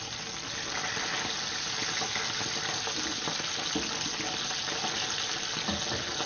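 Mackerel fillets frying in hot oil in a pan, a steady sizzle that grows louder about half a second in and falls off abruptly near the end, with a few light clicks of the spatula and tongs against the pan.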